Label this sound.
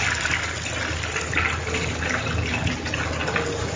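deep frying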